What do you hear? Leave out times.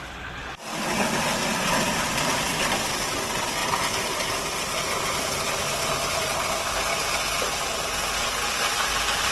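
Water draining out of an emptied water tank and running away over the ground, a steady rushing hiss.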